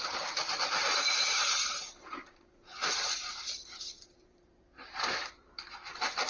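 Kitchen handling noises: a noisy rush lasting about two seconds, then a few short rattles and clinks with quiet gaps between them.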